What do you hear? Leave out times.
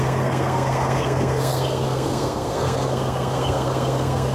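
Car ferry's engines running with a low, steady drone as it comes into harbour, over an even rush of wind and water.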